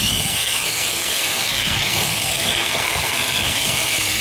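Eiruaw 6-inch cordless electric mini chainsaw running and cutting into a wooden stump. Its high motor whine dips and recovers several times as the chain bites into the wood.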